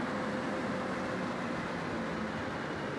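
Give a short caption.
Montreal metro Azur rubber-tyred train arriving at the platform.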